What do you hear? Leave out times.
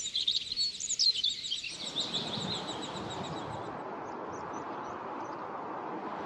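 Birds calling: bursts of high-pitched chirps.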